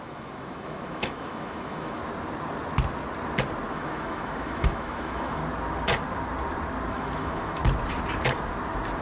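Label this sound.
wood lathe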